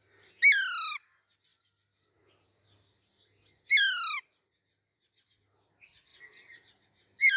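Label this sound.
parakeet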